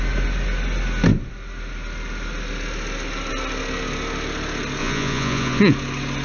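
Volkswagen Jetta wagon's engine idling steadily, with a car door shutting about a second in, after which the low hum is lower. Another short thump comes near the end.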